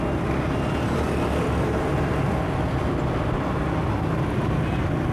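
Motorbike engine running steadily, mixed with wind rush and the hum of passing motorbike traffic on the street.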